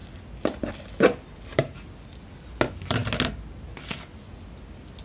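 Rested mandazi dough lifted out of a plastic bowl and handled by hand on a counter: a string of irregular dull knocks and thumps from the bowl and the dough, loudest about a second in.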